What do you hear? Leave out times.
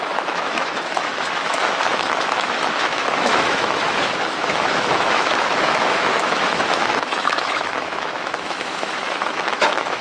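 Diced vegetables and meat sizzling in a bail-handled camp pot on a stove: a steady frying hiss full of small crackles.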